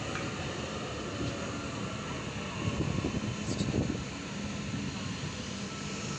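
Wind buffeting the microphone, gusting harder about two and a half to three and a half seconds in, over the steady hum and rumble of double-deck electric trains at the platform.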